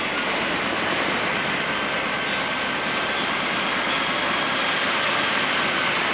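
DAF XF articulated truck pulling slowly out of a yard and turning, its diesel engine and cab noise making a steady, even drone.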